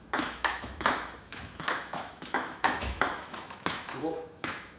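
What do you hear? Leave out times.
Table tennis rally.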